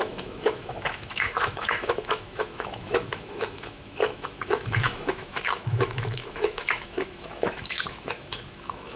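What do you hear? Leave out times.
A person chewing a mouthful of egusi soup and rice: irregular wet mouth clicks and smacks, with now and then a louder bite.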